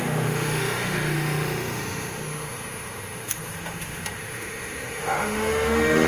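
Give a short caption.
Motor vehicle engines going by.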